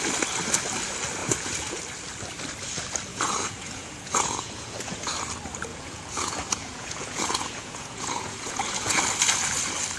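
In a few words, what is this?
dog splashing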